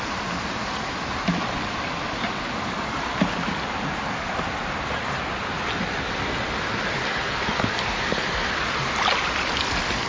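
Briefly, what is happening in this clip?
Steady rush of shallow river water, starting abruptly just after a moment's gap.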